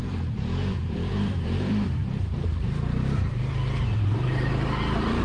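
ATV engine running and revving, its pitch rising and falling, with a stronger rev about two and a half to four and a half seconds in.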